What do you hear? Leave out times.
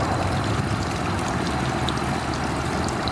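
Small Suzuki outboard motor idling on an aluminium fishing boat: a steady low hum under a running, trickling water sound.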